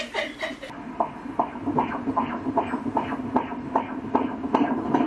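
Unborn baby's heartbeat played through an ultrasound machine's Doppler, a fast, even pulse of about two and a half beats a second, starting about half a second in.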